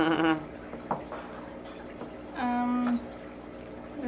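Women laughing briefly at the start, then a short, steady-pitched voiced sound, like a held "ooh", about two and a half seconds in.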